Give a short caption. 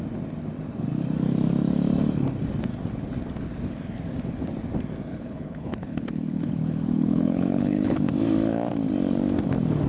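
Royal Enfield Thunderbird's single-cylinder engine running at road speed, its exhaust note rising and falling as the throttle is opened and eased off, with a few quieter stretches on a closed throttle.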